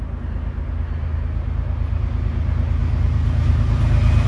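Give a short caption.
MBTA commuter rail train passing close by, a diesel locomotive with bilevel coaches.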